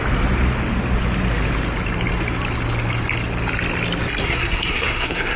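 Street fountain running: a jet of water from a spout splashing steadily into a stone trough. A low steady hum sits under it and stops about two-thirds of the way through.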